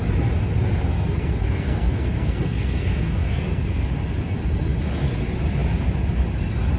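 Freight train rolling past, a steady low rumble with no horn.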